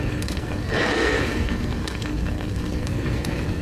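A short breathy sigh about a second in, over quiet room tone with faint scattered crackling clicks.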